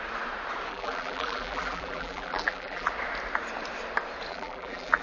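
Table tennis rally: the ball clicks sharply off the paddles and table about twice a second, over the steady murmur of an indoor hall crowd.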